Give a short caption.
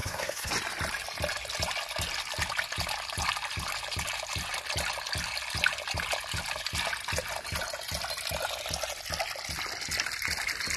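Green & Carter Vulcan hydraulic ram pump running: water splashing out of its waste valve, with a quick, steady rhythm of knocks as the valve snaps shut on each pumping cycle.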